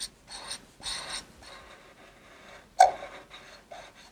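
Marker pen drawing short strokes on paper: a few faint scratchy strokes, then a sharper tick about two and a half seconds in and one more stroke a second later.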